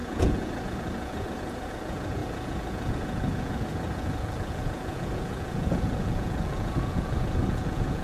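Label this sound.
engine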